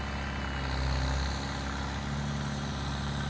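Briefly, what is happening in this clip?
Ford 5610 tractor's four-cylinder diesel engine running at a steady speed under load while its Claas round baler works behind it. The sound grows steadily louder as the pair draws nearer.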